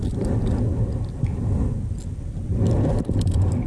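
Wind rumbling across an action-camera microphone on an open boat, a steady low buffeting, with a few small clicks from handling the fishing tackle.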